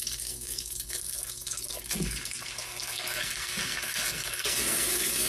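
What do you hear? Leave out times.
Oil and butter sizzling faintly in a hot frying pan.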